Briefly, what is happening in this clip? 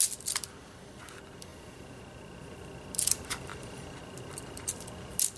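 Self-adjusting (automatic) wire stripper snapping shut and springing open as it strips insulation from the thin inner conductors of an XLR cable.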